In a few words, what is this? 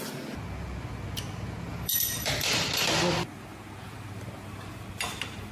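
hand tools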